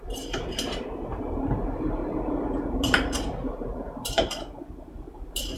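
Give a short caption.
Kitchen knife clicking against a cutting board as Frank sausages are scored.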